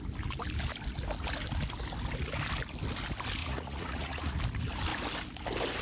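Wind buffeting the microphone: an uneven low rumble under a steady rushing hiss, mixed with the sound of moving river water.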